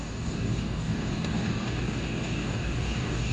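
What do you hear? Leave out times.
A steady, low engine drone from a distant motor, holding an even level.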